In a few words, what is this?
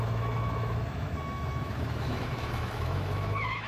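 truck reversing alarm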